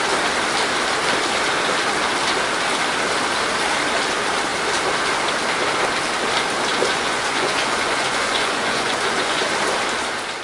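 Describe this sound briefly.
Steady rain falling, an even, unbroken hiss.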